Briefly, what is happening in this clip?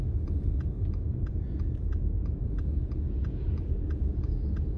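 Low, steady road and engine rumble of a car heard from inside the cabin while driving on a snow-covered road.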